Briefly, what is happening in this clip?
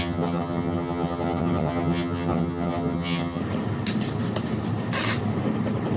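Ballpoint pen scratching across paper in a few short strokes.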